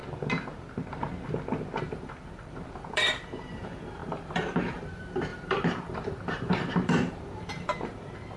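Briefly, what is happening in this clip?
A metal spoon clinking and scraping against a small metal bowl as syrup is scooped out, in scattered light taps.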